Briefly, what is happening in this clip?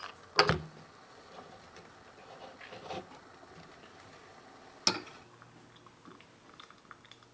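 A glass dosing cup set down on an espresso machine's built-in scale with a sharp clink.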